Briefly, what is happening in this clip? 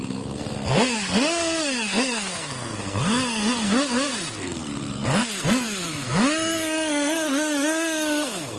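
Gasoline chainsaw cutting into a large tree trunk, its engine pitch rising and dipping as the chain bites under load.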